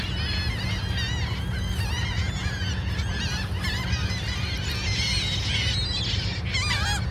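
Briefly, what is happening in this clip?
Gulls calling.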